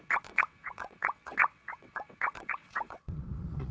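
A quick run of short, high chirps, each dropping in pitch, about four a second, stopping a little after three seconds in; then a low steady hum sets in.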